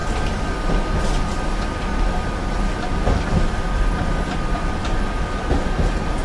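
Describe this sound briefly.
SEPTA commuter train rolling along the track, heard from inside the car: a steady rumble of wheels on rail with a faint steady whine above it.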